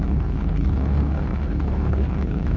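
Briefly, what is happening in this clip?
ATV running along a paved street, heard through a camera bolted to the machine: a steady, loud low rumble of engine and vibration with a noisy haze over it.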